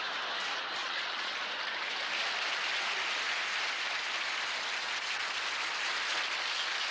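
Television studio audience applauding steadily after a punchline: a dense, even clatter of many hands clapping.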